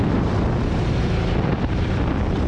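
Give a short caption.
Gasoline go-kart engine running hard through a lap, its revs rising and falling through the corners, under a steady rush of wind on a helmet-mounted camera.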